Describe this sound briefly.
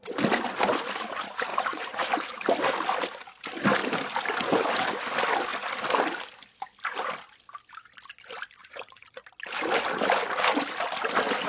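Water trickling and splashing in small, uneven spurts.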